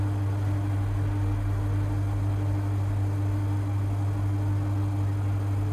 Foley, Street, Ventilation, Hum
Ambience, Background, Foley, Hum, Recording, Street, Vent